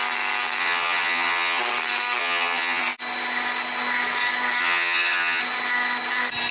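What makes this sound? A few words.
rotary tool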